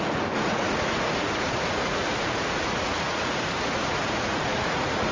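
A long string of firecrackers going off in rapid succession, the bangs so close together that they run into one continuous loud crackle.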